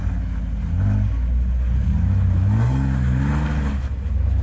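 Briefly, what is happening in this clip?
Nissan GQ Patrol's engine revving up and falling back over and over as it crawls up a rocky, rutted climb, with stretches of scrabbling tyre and rock noise between the revs.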